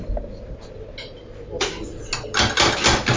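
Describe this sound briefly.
Doser coffee grinder being worked by hand to fill an espresso portafilter.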